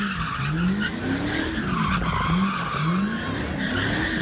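Car spinning donuts: its tyres squeal without a break, and the engine's pitch rises and falls about twice a second as the throttle works the spin.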